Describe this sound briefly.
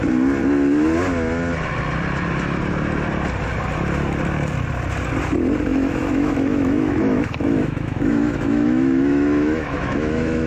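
Off-road dirt bike engine running under load, the revs rising and falling several times as the throttle is worked, over a steady rumble.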